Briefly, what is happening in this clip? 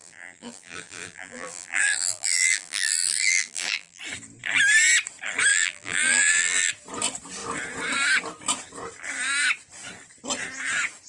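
Newborn piglet squealing repeatedly as it is held up and its umbilical cord is tied with string.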